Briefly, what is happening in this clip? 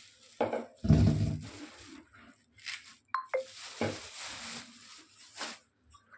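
Kitchen tap water running into a stainless steel sink and a metal bowl, coming in spells with splashing as vegetables are rinsed, with occasional knocks.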